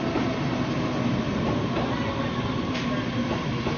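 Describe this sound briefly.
Deutsche Bahn Intercity coaches rolling past, wheels clattering steadily over the rails under a faint steady whine.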